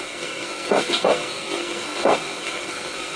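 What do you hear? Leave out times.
A plastic serving spoon spreading chicken and tomato mixture over chips in a glass baking dish: a few faint, short knocks and scrapes of the spoon against the food and the dish.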